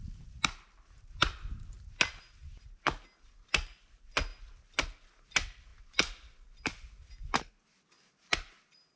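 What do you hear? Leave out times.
Axe chopping the branches off a fallen conifer.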